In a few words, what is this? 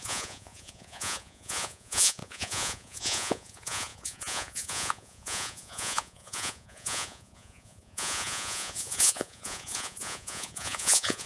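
water spray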